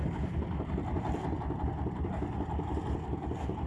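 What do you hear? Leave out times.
A boat engine running steadily close by, a fast, even chugging that doesn't change in speed.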